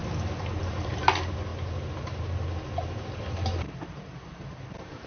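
Steady low hum with a few faint clicks and taps. The hum cuts off about three and a half seconds in, leaving quieter room tone.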